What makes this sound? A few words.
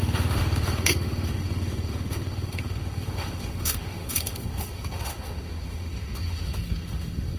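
cutlery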